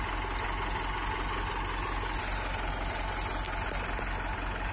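Massey Ferguson tractor's diesel engine idling steadily, with one sharp knock about three and a half seconds in.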